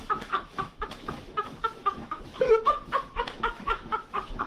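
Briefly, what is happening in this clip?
Chicken-like clucking.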